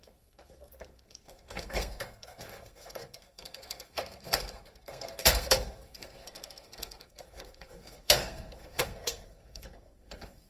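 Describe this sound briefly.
Irregular clicks, taps and knocks of a 4-ft LED replacement tube being pushed and twisted into the sockets of a fluorescent light fixture.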